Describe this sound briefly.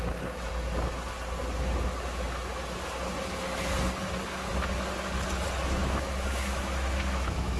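Motor vehicle running on a road.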